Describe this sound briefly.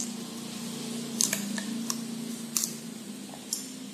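Light clicks, ticks and plastic crinkling as a steel piston ring is worked by hand over thin plastic strips onto a Royal Enfield Bullet piston.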